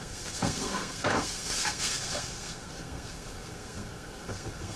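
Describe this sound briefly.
Groceries being put away by hand: a few sharp knocks and clinks of canned goods and other items set down on a counter and in a cabinet.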